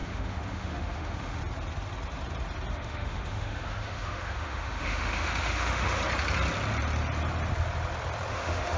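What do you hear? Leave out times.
Engines of a line of vintage tractors running as they drive slowly past one after another.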